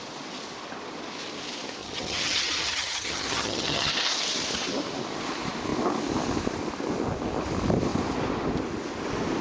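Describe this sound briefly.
Wind buffeting the microphone, together with the steady hiss and scrape of a rider sliding over packed piste snow.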